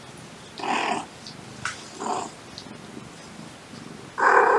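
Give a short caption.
Kittens playing and scampering around a fabric hammock bed: a scatter of short, faint sounds.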